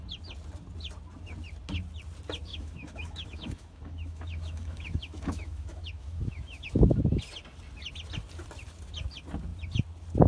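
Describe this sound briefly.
Young pullets peeping and chirping over and over, short high calls throughout, over a steady low hum.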